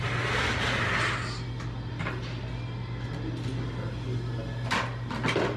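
Dental chairside sounds: a steady low hum, a hiss lasting about a second and a half at the start, then two sharp clicks about half a second apart near the end.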